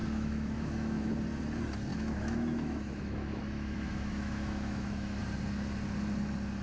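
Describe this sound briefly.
An ATV engine running under throttle across sand.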